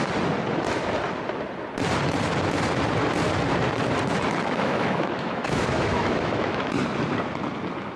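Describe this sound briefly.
Aerial fireworks shells bursting in rapid succession.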